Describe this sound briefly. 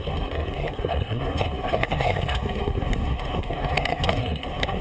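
Mountain bike rolling fast along a dirt trail, heard through a bike-mounted camera: steady wind rush and tyre rumble on the microphone, broken by frequent short knocks and rattles as the bike goes over bumps.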